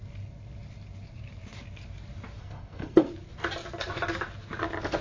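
Gloved fingers stirring and smoothing fine white granules in a small metal bowl: a soft gritty rustle. A sharp knock comes about three seconds in, followed by a few short pitched squeaks near the end.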